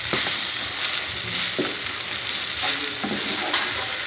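Wooden spoon slowly stirring ground turkey and rice in a large nonstick skillet, over a steady soft sizzle of the mix frying on low heat. The spoon gives a light click against the pan twice.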